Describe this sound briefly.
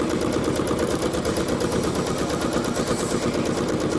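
Janome Skyline S9 sewing machine running continuously during free-motion quilting, its needle making a rapid, even clatter of strokes that speeds up and eases off a little as the quilt is moved under the foot.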